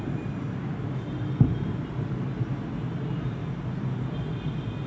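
Fireworks display: one sharp bang about one and a half seconds in over a continuous low rumble.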